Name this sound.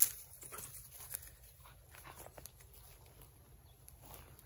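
footsteps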